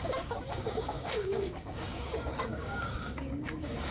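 Chickens clucking quietly now and then, with one short call about one and a half seconds in.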